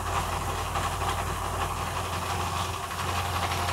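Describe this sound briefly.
Steady low mechanical hum with an even background hiss, unchanging throughout.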